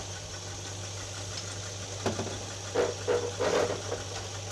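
1947 Linn Speed Van's Hercules QXC-3 six-cylinder engine idling steadily, heard from the cab. A few short clunks come in the middle.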